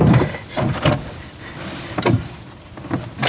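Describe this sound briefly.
Irregular knocks, clunks and metallic clatters from inside a car's boot as its lid is pushed open and someone moves about in it, bumping against the car body.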